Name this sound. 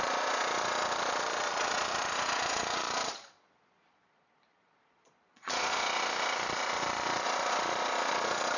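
air hammer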